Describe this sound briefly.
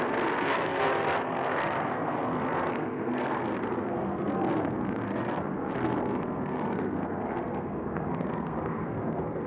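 Loud, rough, crackling jet noise from an F/A-18 Hornet's twin General Electric F404 turbofans as the fighter flies overhead.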